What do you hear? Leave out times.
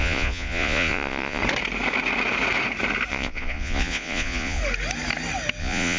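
Formula offroad buggy's engine heard through an onboard camera, running hard as the car works up a steep muddy hill, under a loud rush of spraying mud.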